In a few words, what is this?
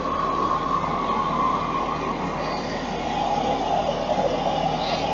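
background hum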